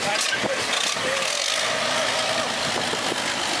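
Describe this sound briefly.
Antique car engine running as an early open car drives slowly past.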